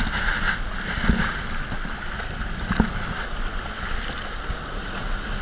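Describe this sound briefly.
Sea kayak being paddled through choppy ocean water: paddle blades splashing in and water washing against the hull, over a steady low rumble.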